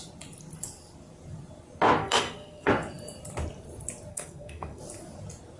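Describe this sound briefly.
Plastic spatula scraping and tapping set jelly pieces off a plate into a plastic tub of custard.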